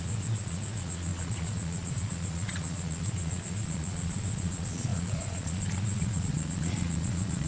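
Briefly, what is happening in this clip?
Insects chirping in a steady, high-pitched, pulsing chorus over a low steady rumble.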